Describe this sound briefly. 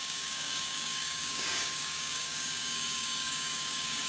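Small handheld electric grinder with an abrasive wheel spinning up.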